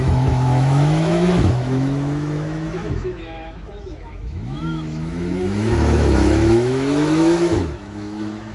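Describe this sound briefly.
Supercar engine accelerating hard.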